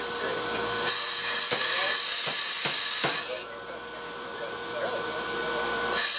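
Power hammer working a spring swage on red-hot steel to form an acorn on a tong rein. Two spells of loud hissing, each a couple of seconds long, come with a few sharp blows of the ram on the swage; the first spell holds four blows about half a second apart.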